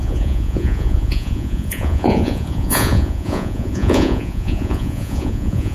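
Eating noises: a person chewing and smacking his lips over a mouthful of pap and ogbono soup eaten by hand, with a handful of short, wet mouth sounds in the middle of the stretch.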